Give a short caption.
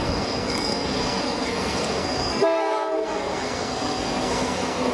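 Air horn on a Norfolk Southern GE Dash 9-44CW diesel locomotive sounding the grade-crossing signal: two long blasts, a short one and a long one.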